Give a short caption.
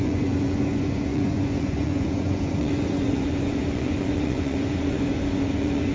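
Combine harvester running steadily as it harvests corn, heard from inside the cab: engine and threshing noise with a constant hum.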